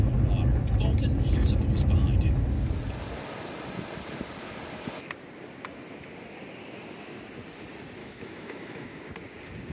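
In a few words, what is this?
knife chopping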